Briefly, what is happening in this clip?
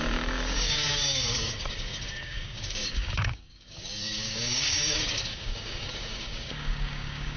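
Small two-stroke 50cc enduro motorcycle engine (Beta RR 50 Factory) revving up and down repeatedly while riding.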